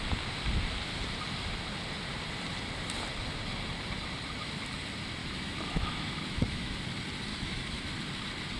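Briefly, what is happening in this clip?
Wind buffeting the camera microphone: a steady rushing noise with a gusting low rumble and a few short thumps.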